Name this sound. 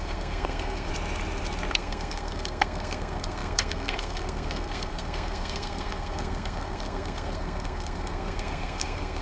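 car engine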